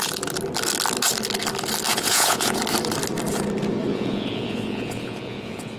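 Foil wrapper of a 2015 Topps Star Wars trading-card pack being torn open and crinkled in the hands: a dense run of crackles, loudest about two and a half seconds in, dying down after about three and a half seconds.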